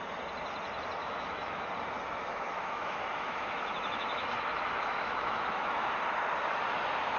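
Turbofan engines of a J-AIR Embraer E-Jet regional airliner at taxi power: a steady rushing jet noise with a faint high whine, growing gradually louder as the jet approaches.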